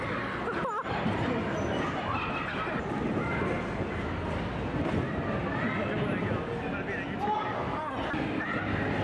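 Voices, several at once, overlapping continuously at a steady loud level.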